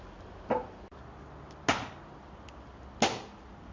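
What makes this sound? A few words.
green beans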